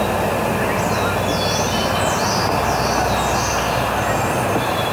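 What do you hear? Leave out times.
Songbird singing.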